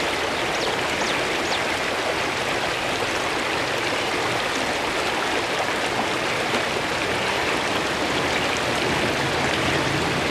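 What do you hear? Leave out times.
Shallow, rocky stream running fast over stones: a steady rush of water.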